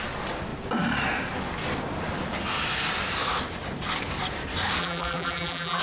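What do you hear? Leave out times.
Oil-wet pine base rubbed back and forth over a sheet of sandpaper on a wooden workbench, an uneven scratchy scraping.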